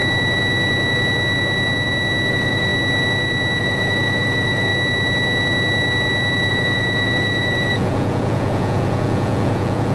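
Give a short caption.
Tractor-trailer diesel engine running steadily, held above idle at over 1200 RPM to build air pressure.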